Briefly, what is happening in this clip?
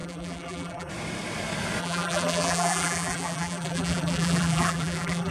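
Road traffic.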